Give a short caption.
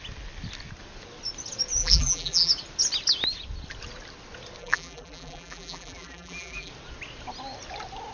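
Ducklings peeping.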